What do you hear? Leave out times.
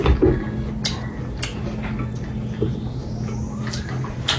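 Eating sounds from hands-on eating of deep-fried chicken drumsticks and rice: chewing, fingers working rice against plates, and scattered light clicks.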